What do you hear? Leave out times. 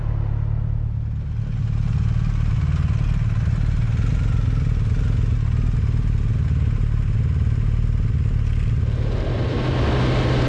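Motorcycle engine droning steadily while riding, under a rush of wind and road noise.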